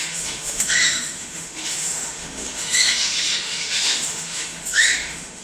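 Cockatiels calling: four short chirps that rise in pitch, spaced a second or two apart, the last one the loudest.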